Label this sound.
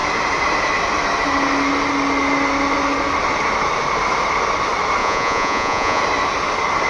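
train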